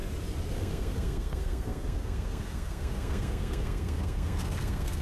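Hurricane wind and rain buffeting a moving car, heard from inside the cabin as a steady heavy rumble, with a few faint clicks in the second half.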